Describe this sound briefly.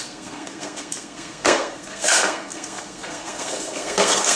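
Dogs nosing and mouthing at a small cardboard box on a concrete floor to get at hidden treats. It gives irregular short rustles and knocks.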